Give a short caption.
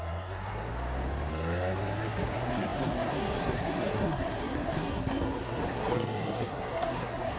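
Honda CBF motorcycle engine running steadily at low revs.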